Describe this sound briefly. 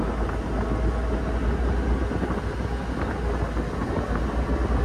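Passenger ferry underway: its engines drone steadily beneath wind on the microphone and water rushing past the hull.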